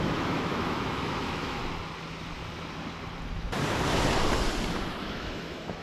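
Sea surf washing on a sandy beach, with a wave breaking and rushing up the sand a little under four seconds in, then fading back.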